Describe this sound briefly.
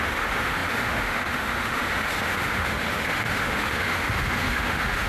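Steady rain falling outdoors, an even hiss with a low, uneven rumble underneath.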